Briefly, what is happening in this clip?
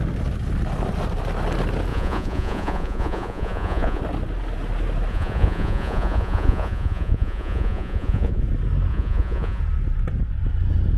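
Off-road 4x4's engine running under load while wading through water, with intermittent splashing.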